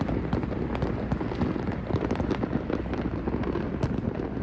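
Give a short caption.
Many fireworks and firecrackers going off at once, a dense, irregular crackle of pops with no pause, heard from a moving car over its steady low road rumble.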